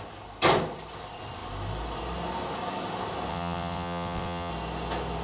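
Front-loader garbage truck lifting a metal dumpster: a single loud metal clank about half a second in as the forks take the bin, then the engine and hydraulic lift running steadily as the dumpster rises overhead.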